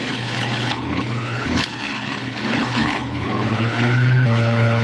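Oster centrifugal juicer's motor running loudly as it grinds cucumber and celery, a steady whine whose pitch sags and climbs as the produce is fed in, rising most clearly near the end.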